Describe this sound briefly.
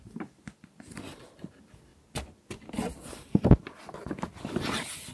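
Crinkly page turning through water-damaged magazines: the stiff, wrinkled paper crackles irregularly, with longer rustling swells as pages are lifted and turned over, and occasional dull thunks as they settle.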